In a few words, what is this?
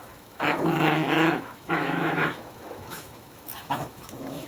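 dog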